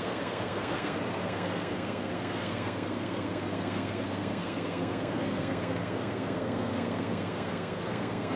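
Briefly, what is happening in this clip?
Motorboat engines running at speed with the rush of bow spray and wake, and wind buffeting the microphone.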